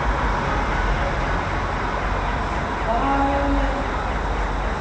Calle San Pedro de Cardeña, Burgos, Spain - 2020-03-20 Soundwalk: Woman Singing on Balcony, Burgos, Spain
A woman singing on a balcony. The confinement regulations meant that I had to limit my soundwalks to the limited, weekly outings for groceries. Still, on my very first "shopping soundwalk", I came across this woman singing (practicing?) on her balcony, oblivious to the world.